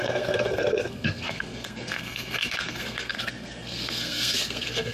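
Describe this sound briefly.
Clear liquid poured in a thin stream into a glass salad-dressing cruet.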